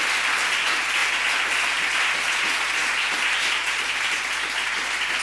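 An audience applauding, steady clapping that tapers off slightly toward the end.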